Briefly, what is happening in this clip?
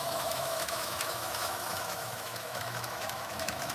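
Lionel Santa Fe F3 diesel model train running on three-rail O-gauge track.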